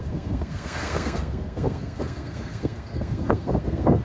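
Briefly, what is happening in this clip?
Heavily loaded freight-train flatcars rolling past close by at low speed in street running, a steady low rumble of steel wheels on rail.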